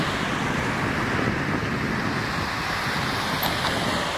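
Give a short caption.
Road traffic.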